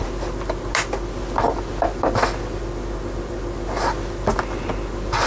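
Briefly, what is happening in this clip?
Scattered light clicks and taps of multimeter test probes and a cable plug being handled and set down on a workbench.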